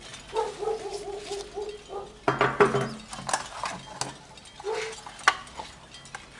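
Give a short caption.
Small rusty metal and plastic parts of a toy model school bus clinking, clicking and knocking as they are handled and pulled apart by hand.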